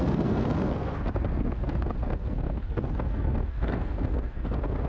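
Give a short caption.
Wind rushing over the microphone from a moving vehicle on the highway, over a steady low rumble of road and engine.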